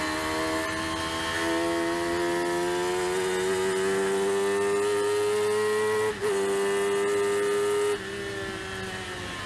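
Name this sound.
race car engine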